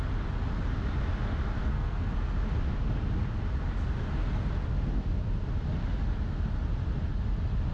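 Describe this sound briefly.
A car driving: a steady low rumble of road and wind noise, with no distinct engine note.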